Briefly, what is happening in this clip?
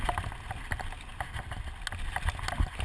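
Specialized Enduro Expert mountain bike descending a dirt trail at speed: wind buffeting the microphone with a constant low rumble, tyres running over the dirt, and the bike clattering and knocking over bumps.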